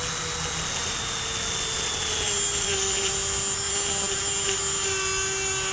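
Dremel rotary tool with a cutoff wheel spinning at high speed and cutting through a copper heat pipe, giving a steady high whine over a gritty grinding hiss. The whine drops slightly in pitch about two and a half seconds in as the wheel bears into the pipe, then climbs back near the end.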